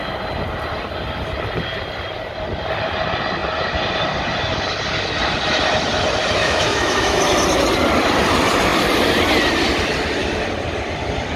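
Boeing 747-8's four GEnx-2B turbofan engines passing low overhead on final approach: a steady jet roar with a whine. It builds to its loudest about two-thirds of the way through, the whine drops in pitch as the jet goes by, and then it eases.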